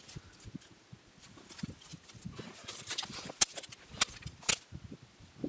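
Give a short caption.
Dry split kindling sticks clacking and knocking against each other as they are stacked onto a fire lay, a string of sharp irregular clicks with some rustling scrape of wood in between.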